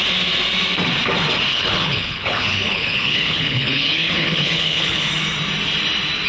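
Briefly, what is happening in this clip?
R/C monster trucks racing on a concrete floor: a steady high whine and hiss of their electric motors, gears and tyres that starts suddenly.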